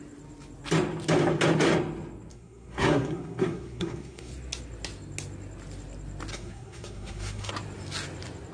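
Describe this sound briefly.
Metal cooking grates of an offset smoker clanking and knocking as they are handled, in several separate knocks and short clusters.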